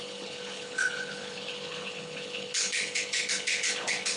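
A table lamp's switch clicked on and off rapidly, about five clicks a second, starting a little past halfway, to make the light flicker. A faint steady hum runs underneath.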